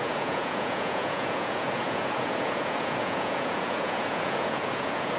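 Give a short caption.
Shallow, rocky stream rushing over stones, a steady, even rush of water.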